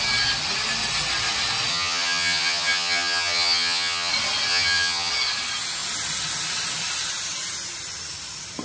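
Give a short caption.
Handheld electric sander with a sanding disc grinding the surface of an aluminium alloy wheel rim, a steady high rasping hiss.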